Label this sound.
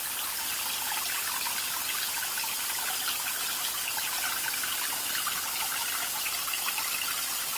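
insects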